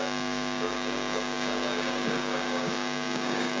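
Steady electrical mains hum from the stage's sound system, a buzzing drone of several even tones that does not change.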